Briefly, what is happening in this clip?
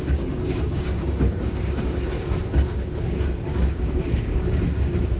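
Train rolling along the track, heard from an open passenger car: a steady low rumble of wheels on rail, with scattered clicks from the rail joints.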